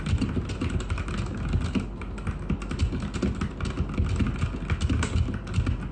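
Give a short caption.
Fast touch typing on a Royal Kludge RK71 mechanical keyboard with Outemu Red linear switches, at about 110 words per minute: a dense, continuous run of key clacks with no pauses, picked up by a phone's built-in microphone.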